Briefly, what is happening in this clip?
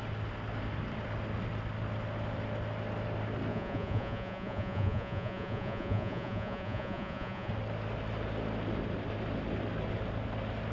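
A boat motor running at a steady speed, a constant hum, over the rush of water and wind.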